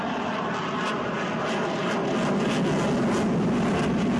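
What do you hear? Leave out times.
Military jet aircraft flying overhead at an air show.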